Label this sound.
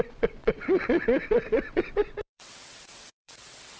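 laughter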